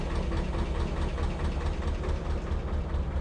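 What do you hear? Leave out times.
A narrowboat's old diesel engine running steadily under way, a low, even, rapid beat.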